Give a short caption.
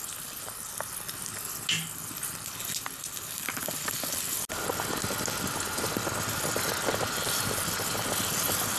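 Ground meat frying in hot oil in a small pan over an open wood fire: a steady sizzle with scattered sharp crackles and clicks.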